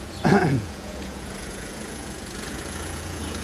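A short call that falls in pitch about half a second in, then a car engine running steadily, growing a little louder toward the end.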